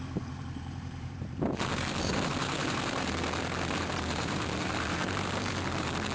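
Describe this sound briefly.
Piper PA-19 Super Cub's piston engine and propeller running steadily at taxi power.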